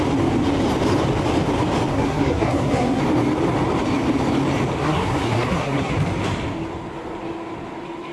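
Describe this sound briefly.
London Underground train pulling out of the platform and accelerating: a rising whine over the rumble and clatter of wheels on rail.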